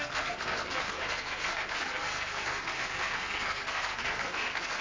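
Theatre audience applauding: many hands clapping at once in a dense, steady patter.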